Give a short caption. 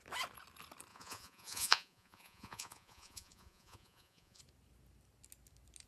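Hands opening a silicone zip coin purse and tipping small plastic charms out of it: scattered sharp clicks and taps.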